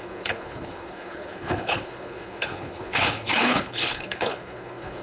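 A cordless driver runs in two short bursts about three seconds in, working on the nuts that hold a brake master cylinder to its booster, with a few light clicks and clanks of metal parts before and after.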